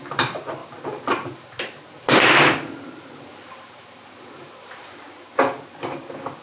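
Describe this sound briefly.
Brad nailer firing brads into a glued poplar frame.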